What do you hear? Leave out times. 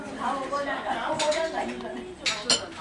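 Soft background voices in a restaurant, with a few sharp clinks of tableware.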